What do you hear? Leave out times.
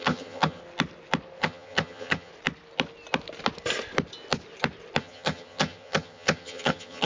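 A hammer tapping on cement plaster over a granite lintel to knock it loose.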